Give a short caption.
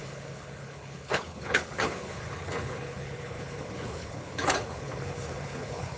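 Kobelco excavator's diesel engine running steadily under work.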